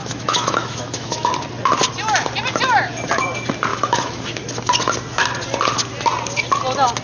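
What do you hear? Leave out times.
Pickleball paddles striking a hard plastic ball: many short, sharp pops at irregular intervals. People talk in the background.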